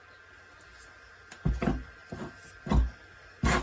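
A few short, dull clunks about half a second apart from a new ring stretcher/reducer as its lever handle is pumped. They start about one and a half seconds in, and the loudest comes near three seconds. The new mechanism is a bit stiff.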